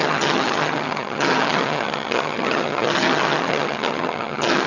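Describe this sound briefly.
Aerial fireworks display: a loud, dense, unbroken barrage of bangs and crackling, with bursts overlapping one another.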